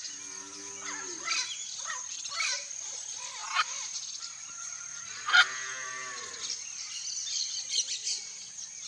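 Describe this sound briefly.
Red-and-green macaw giving loud, harsh squawks.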